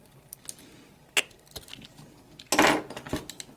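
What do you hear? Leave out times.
Sharp, irregular clicks and clatter of small plastic and metal camera parts being worked with a small screwdriver.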